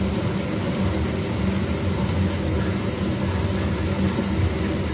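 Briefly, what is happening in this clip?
Meat frying in a pan over a gas burner, a steady sizzle, over a steady low hum.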